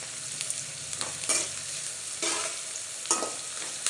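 A perforated steel spatula scrapes and stirs chopped onions and green chillies in a metal kadai, about once a second, over the steady sizzle of frying in oil.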